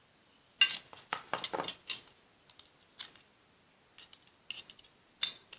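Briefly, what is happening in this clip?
Small plastic clicks and scrapes from a Nokia 1100's housing and inner frame as they are handled and pulled apart by hand. The clicks are scattered.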